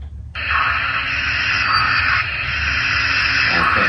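Sound decoder of an N scale Broadway Limited Paragon3 Light Pacific steam locomotive starting up through its small onboard speaker: a steady steam hiss that comes on suddenly about half a second in, over a low hum.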